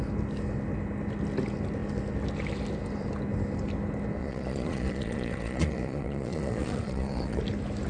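Fishing boat's engine running at a steady, unchanging pitch. Near the end a brief louder sound falls sharply in pitch.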